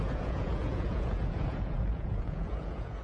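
A hydrogen-oxygen rocket engine firing on a test stand: a steady, very loud, deep rumbling noise that fades away near the end.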